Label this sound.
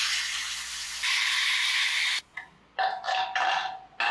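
tyre inflator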